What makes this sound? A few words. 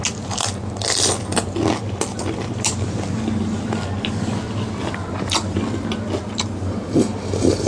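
eating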